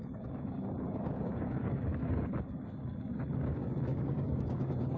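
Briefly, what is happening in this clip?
Open rail car running along the track: a steady low rumble of its motor and wheels on the rails, with wind buffeting the microphone.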